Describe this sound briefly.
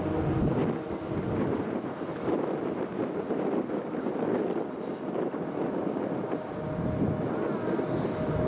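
High-speed detachable quad chairlift's terminal machinery running with a steady whine.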